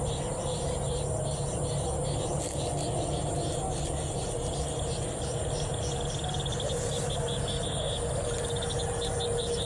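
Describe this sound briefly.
Evening rice-paddy chorus of crickets and frogs: a steady high insect trill with rapid pulsed chirping, going on evenly throughout.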